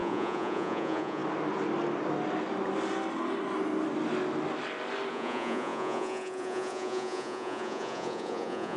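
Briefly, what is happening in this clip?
A pack of race trucks running at speed on a short oval, several engines heard at once. The engine pitch rises and falls over and over as the pack circles the track.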